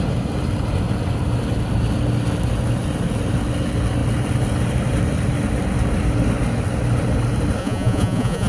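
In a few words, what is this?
outboard motor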